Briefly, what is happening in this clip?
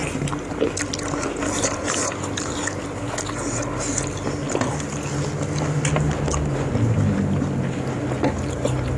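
Close-up eating sounds: biting into and chewing pieces of raw fruit dipped in a thick peanut-chili rujak sambal, with a few sharp clicks scattered through.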